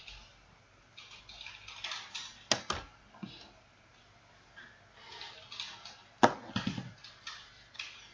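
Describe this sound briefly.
Computer keyboard typing: short irregular bursts of key clicks with pauses between them, and a few louder single key strikes.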